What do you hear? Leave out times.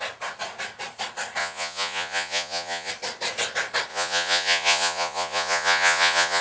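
Steam locomotive working hard as it approaches.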